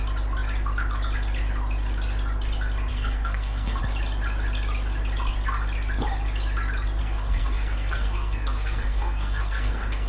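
Steady low electrical hum with faint, scattered small ticks and a couple of light clicks from nail tools and bottles being handled.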